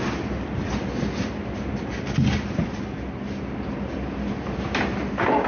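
A cardboard courier box and its packing being handled: a dull thump about halfway, then two short scraping rustles near the end, over a steady low hum.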